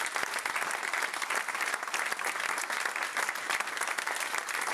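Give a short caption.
Roomful of guests applauding: dense, steady clapping.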